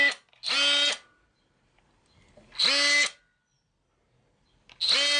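DeWalt XR cordless oscillating multi-tool run in four short trigger bursts of about half a second each: the motor spins up quickly to a steady high hum, then stops. The tool is being powered by a newly assembled 18/20 V battery pack.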